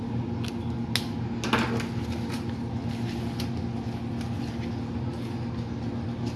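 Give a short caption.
Paper dollar bills being handled and slid into a plastic binder pocket, giving a few brief rustles and clicks over a steady low room hum.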